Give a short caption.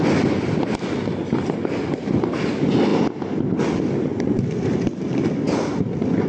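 Many firecrackers going off at once, near and far, merging into a continuous crackling din with sharp cracks throughout.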